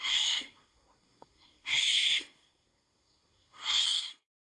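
Wombat hissing: three harsh, breathy hisses about a second and a half apart.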